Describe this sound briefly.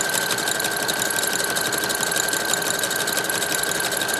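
Brother electric sewing machine running steadily, zigzag-stitching through layered hair weft tracks, with a constant motor whine over the rapid needle strokes.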